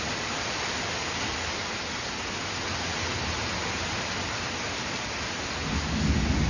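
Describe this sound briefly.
Steady rain with rolling thunder.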